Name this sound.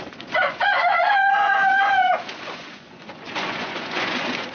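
rooster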